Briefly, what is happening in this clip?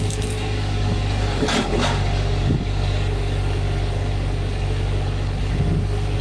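Truck-mounted hydraulic log loader at work: an engine runs steadily with a wavering hydraulic whine over it, and several sharp knocks ring out as logs bang together in the grapple and on the load.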